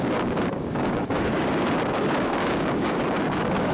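Wind buffeting the camera's microphone: a loud, steady rushing noise with a deep rumble.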